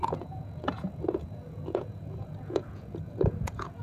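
Close-miked chewing of pieces of a dry, crunchy clay roll: irregular sharp cracks and crunches about every half second, the loudest a little past three seconds in.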